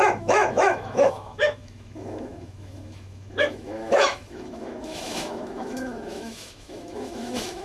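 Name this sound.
puppy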